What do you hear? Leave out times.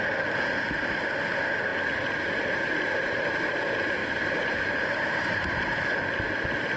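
Steady wind rushing over the camera microphone under an open parachute canopy, with a constant high-pitched hum running through it.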